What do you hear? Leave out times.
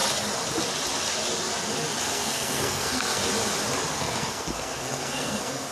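Model railway trains running round a small loop of track: electric motors whirring and wheels running on the rails.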